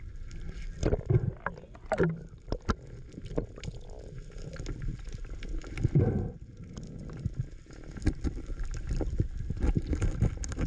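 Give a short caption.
Underwater sound from a camera held below the sea surface: a steady, muffled low rumble of moving water, broken by scattered clicks and knocks.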